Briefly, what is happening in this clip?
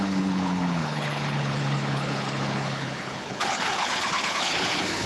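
Supercar engines in city street traffic, their exhaust notes rising and falling several times as cars move off, over steady traffic noise.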